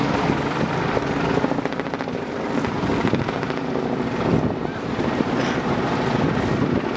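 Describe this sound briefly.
Wind buffeting the microphone.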